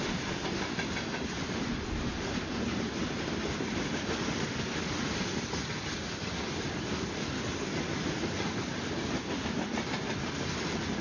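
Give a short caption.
HO-scale model freight train rolling close past on the layout track, a dense steady clatter of wheels on the rails.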